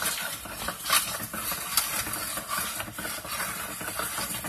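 Plastic toy ice cream maker being hand-turned, crushed ice and mixture scraping and rattling inside its chilling tank with irregular plastic clicks and knocks, the sharpest about a second in.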